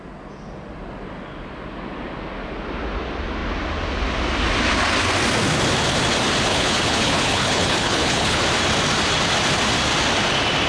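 Coupled E5-series Hayabusa and E6-series Komachi Shinkansen passing through a station at high speed without stopping. The rushing of air and wheels builds over about five seconds, stays loud and steady while the cars go by, then starts to fade near the end.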